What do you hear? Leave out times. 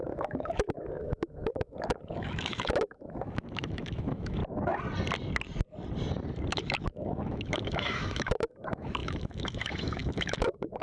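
Choppy water sloshing and gurgling against a camera held right at the surface, with many short splashes and knocks.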